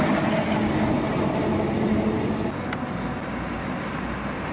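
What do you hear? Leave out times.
Tram running on street track.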